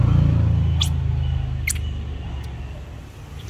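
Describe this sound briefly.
Road traffic: a motor vehicle passes.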